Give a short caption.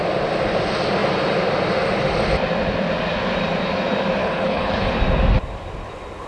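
Boeing 767 airliner's twin turbofan engines running at low power as it taxis, a steady high whine over a deep rumble that swells and fades.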